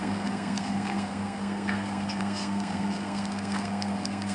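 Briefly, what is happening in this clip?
Light pattering and scratching of a small Maltese dog moving about under a blanket on its bed.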